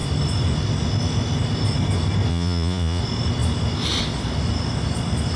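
Crickets trilling steadily in several high, even tones, with a low steady rumble underneath. A brief louder burst of sound comes about four seconds in.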